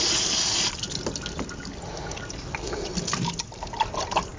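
Garden hose spray gun jetting water into a plastic drain fitting to flush out a clog, a loud steady hiss that cuts off suddenly about half a second in. After it, water drips and small plastic clicks as the wet fitting is handled and lifted out.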